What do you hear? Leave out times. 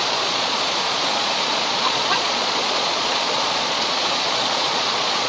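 Waterfall pouring into its plunge pool: a steady, loud rush of falling water.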